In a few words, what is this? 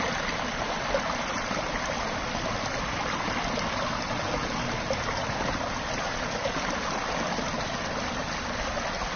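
stream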